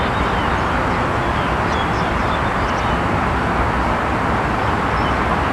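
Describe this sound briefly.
Steady outdoor background noise at an even level, with a few faint, short, high chirps scattered through it.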